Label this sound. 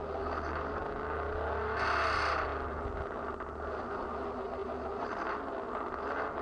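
truck exhaust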